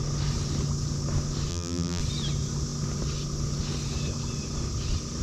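Steady outdoor insect chorus, a continuous high buzzing with a faint regular pulse, over a low steady hum. One short high chirp about two seconds in.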